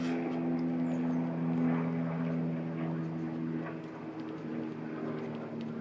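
A steady, low mechanical hum holding several even pitches, like a running motor.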